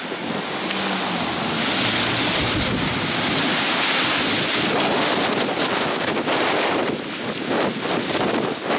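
Storm wind gusting hard against the microphone, with rain, as a loud continuous rushing noise that surges and eases; the hiss is heaviest in the first half.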